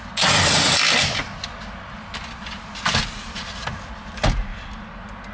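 Work noises as the steering column cover is screwed back on: a loud rushing burst lasting under a second about half a second in, then two sharp knocks a little over a second apart.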